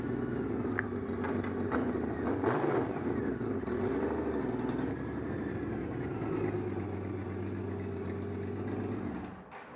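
Honda Rune's 1832 cc flat-six engine running at low speed as the motorcycle is ridden slowly and parked, its pitch rising and falling a little. It is switched off and stops suddenly near the end.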